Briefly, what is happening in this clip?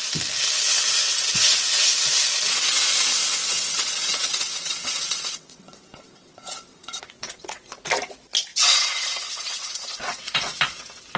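Kimchi fried rice sizzling in a nonstick frying pan as it is stirred and scraped with a silicone spatula.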